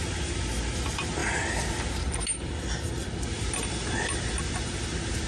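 Light metal clicks and taps, a handful spread irregularly, from a socket on an extension being turned by hand to thread a bolt in, with one sharper, ringing click about halfway through. A low steady hum runs underneath.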